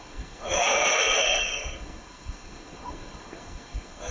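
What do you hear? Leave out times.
A woman breathing softly, two audible breaths.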